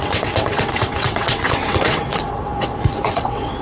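A tarot card deck being shuffled by hand: quick clicks and flicks of cards, about four or five a second for the first two seconds, then sparser.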